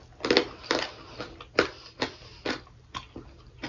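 A person chewing food close to the microphone: a string of short, irregular mouth smacks and clicks.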